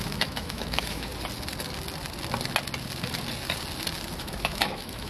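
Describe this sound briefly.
Hotteok frying in oil on a flat steel griddle, a steady sizzle, with scattered sharp metal clinks as stainless steel dome lids are set down and lifted over the pancakes.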